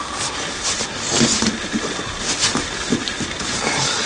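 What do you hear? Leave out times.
Hands working a rubber inner tube into a knobbly motorcycle tyre on a spoked wheel: irregular rubbing, scuffing and small knocks of rubber against the rim and spokes.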